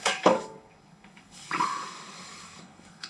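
A few sharp metallic clinks of small engine parts being handled as the cylinder head comes off a mini bike engine, then a brief high whine about one and a half seconds in.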